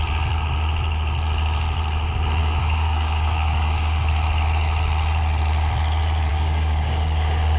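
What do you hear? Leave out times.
Farm tractor's diesel engine running steadily under heavy load while pulling a plough through wet, heavy clay soil.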